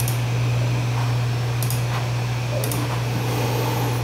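Three faint computer mouse clicks, spread a second or so apart, over a steady low hum.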